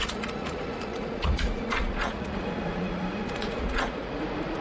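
Scattered, irregular light clicks and knocks, about eight in all, over a steady low background rumble with a faint low tone.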